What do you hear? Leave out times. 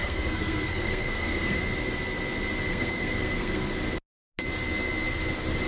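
Helicopter engine and rotor noise heard from inside the cabin: a steady, loud running noise with a constant high whine.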